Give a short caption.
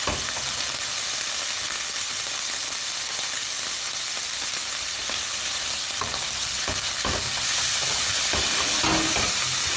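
Diced pancetta sizzling in olive oil in a stainless steel pan as it browns: a steady hiss with a few sharp clicks scattered through it.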